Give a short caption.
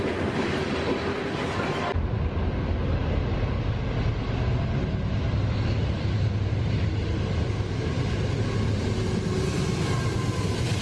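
Freight train of tank cars rolling past, steel wheels running on the rails.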